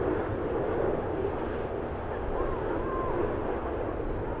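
Boeing 787-8 Dreamliner airliner on final approach, its jet engines giving a steady rushing noise.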